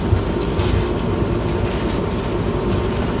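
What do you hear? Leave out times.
Cubes of ground beef sizzling steadily in butter in a hot skillet on an induction burner at its highest setting, while a silicone spatula turns them.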